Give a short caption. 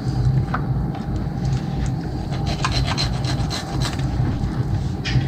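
Knife sawing and scraping through catfish flesh on a wooden cutting board: irregular rasping strokes over a low steady hum.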